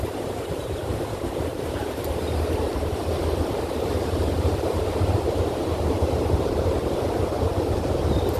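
Steady rush of ocean surf, with wind rumbling on the microphone.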